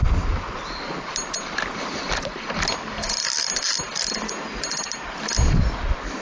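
Spinning reel clicking in irregular short bursts, some rapid runs of ticks, while a hooked salmon is played on the rod. A couple of dull low thumps, at the start and near the end.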